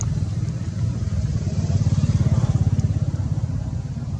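A motor engine running steadily with a low, fast, even pulse.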